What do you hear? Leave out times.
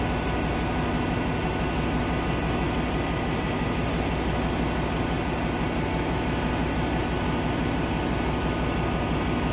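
Steady drone of ship's engine-room machinery: a constant low hum with several steady tones.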